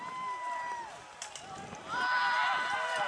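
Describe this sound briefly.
Referee's whistle.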